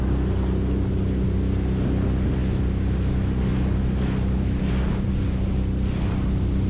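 25 hp Mercury four-stroke outboard motor running steadily under way, with water swishing against the boat's hull in repeated washes.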